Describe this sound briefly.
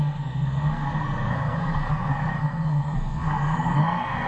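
Supercharged engine of a jet boat running hard through shallow water, its pitch wavering up and down with the throttle over a steady rush of water and wind. A faint high whine rises and falls with it.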